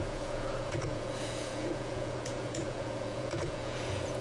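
A few faint computer mouse clicks, a close pair of them about three and a half seconds in, over a low steady hum.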